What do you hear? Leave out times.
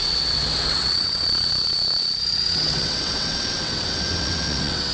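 Model Hughes 300 RC helicopter in flight, heard from on board: a loud, high motor whine with the rotor running, its pitch wavering up and down.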